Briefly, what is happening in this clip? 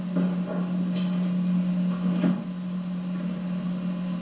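A steady low hum, with a few faint knocks now and then.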